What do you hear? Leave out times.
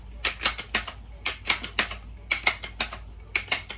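Seneca Dragonfly MK2 multi-pump air rifle being pumped and shot in fast motion: a rapid, typewriter-like run of sharp mechanical clicks and clacks from the pump lever and action.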